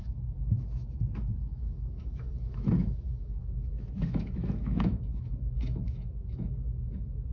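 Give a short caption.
A cat batting a SmartyKat Skitter Critters catnip mouse around a hardwood floor: scattered soft taps, scuffs and knocks of paws and toy.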